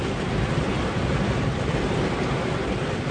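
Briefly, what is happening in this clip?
Steady rain falling, a continuous even hiss without distinct drops or thunder.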